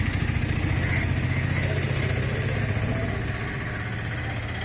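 Motor scooter engine running close by, a low pulsing engine note that slowly fades as it moves away.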